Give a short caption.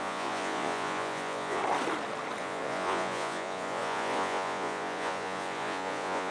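Swimming-pool water splashing and sloshing as someone swims, with brief louder splashes now and then.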